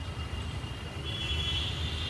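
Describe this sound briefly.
Outdoor ambience: a steady low rumble, like distant road traffic, with faint high chirping coming and going above it.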